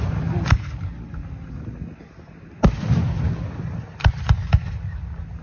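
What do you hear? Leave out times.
Aerial firework shells bursting in a display.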